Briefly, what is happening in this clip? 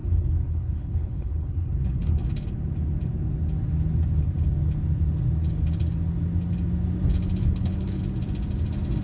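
A car's engine and tyres on the road make a steady low rumble while driving.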